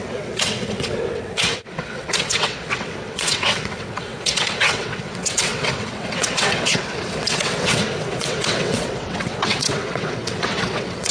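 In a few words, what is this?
speed skates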